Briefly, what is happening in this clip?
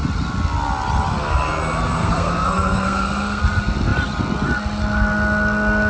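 Electric brushless motor and propeller of an RC Tiger Moth biplane droning in flight.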